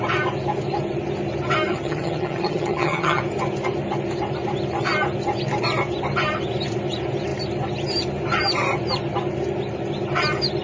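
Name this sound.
chick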